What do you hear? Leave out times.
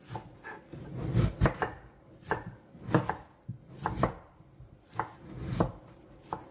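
Chef's knife slicing a napa cabbage leaf into strips on a wooden cutting board, each cut ending in a knock of the blade on the board.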